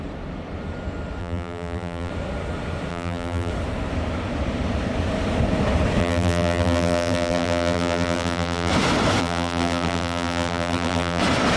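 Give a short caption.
Freight train passing.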